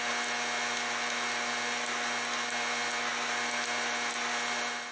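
A steady hum made of several held tones over a light hiss, with a few faint ticks.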